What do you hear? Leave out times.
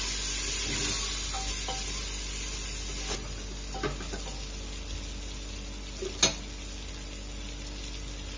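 Rice frying and sizzling in an aluminium pressure cooker as it is stirred and roasted with a wooden spatula. The steady sizzle is broken by scattered knocks of the spatula against the pot.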